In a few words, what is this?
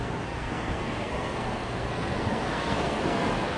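waves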